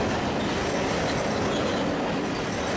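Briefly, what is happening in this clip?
Long freight train of covered wagons rolling past close by at steady speed: a continuous rumble and clatter of wheels on the rails, with faint intermittent wheel squeal on the curve.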